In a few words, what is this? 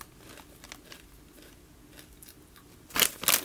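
snack bag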